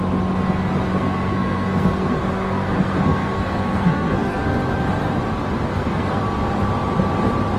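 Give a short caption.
Tobu 8000 series electric train running, heard from inside its motor car MoHa 8270: a steady hum of the traction motors and wheels on the rails, with several whining tones that shift in pitch and occasional sharp clicks.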